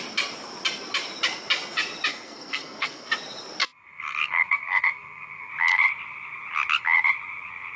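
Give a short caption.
Frogs croaking.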